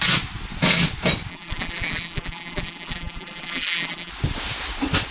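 A handful of separate sharp clicks and clinks of hand tools being handled as a pair of side cutters is picked up.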